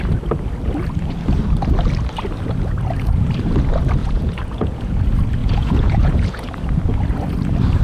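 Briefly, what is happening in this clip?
Kayak paddle strokes dipping into and splashing through lake water, water dripping off the blade, over a heavy low rumble of wind buffeting the microphone.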